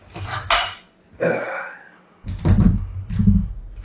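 A bolt-action rifle on a bipod being lifted and turned end for end on a wooden table: a scrape ending in a sharp click less than a second in, then rustling, then low bumps and rubbing as it is set back down.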